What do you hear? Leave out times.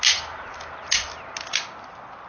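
Novritsch SSP5 gas-blowback airsoft pistol firing.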